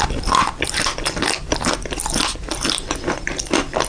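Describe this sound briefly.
Chunks of eating chalk coated in a creamy sauce bitten and chewed close to a microphone.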